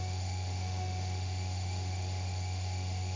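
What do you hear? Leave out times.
CNC milling machine finishing an aluminium clutch cover under flood coolant: the spindle and end mill run steadily with coolant spraying.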